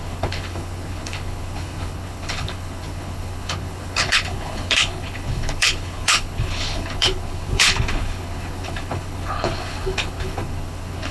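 Plastic clips on a Lenovo ThinkPad X230's display assembly snapping into place as they are pressed home by hand: a run of about six sharp clicks between three and a half and seven and a half seconds in, with smaller clicks around them. A low steady hum runs underneath.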